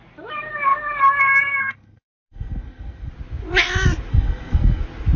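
A cat meows in one long, drawn-out call. After a short break a second cat gives a brief meow over soft, repeated low thuds.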